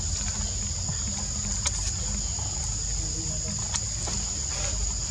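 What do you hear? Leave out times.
Insects calling steadily in two high, even tones, over a low rumble, with a few faint clicks.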